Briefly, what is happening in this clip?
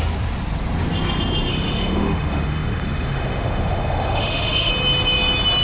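Old city bus's engine running as it creeps through traffic, heard from inside the passenger cabin as a steady low rumble.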